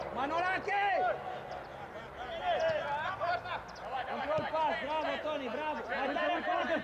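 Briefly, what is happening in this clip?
Players and coaches on a football pitch calling out to each other, in short shouts throughout.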